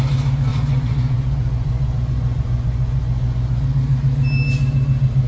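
A 1975 Chevrolet Caprice Classic's V8 running at idle, a steady low drone. A brief high chirp about four and a half seconds in.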